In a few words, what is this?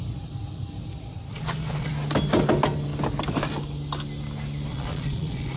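cable handling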